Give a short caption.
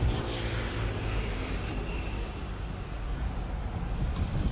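Road traffic on a busy city street: cars driving past close by.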